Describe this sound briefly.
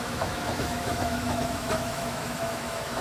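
Seoul Metro VVVF electric multiple unit running past.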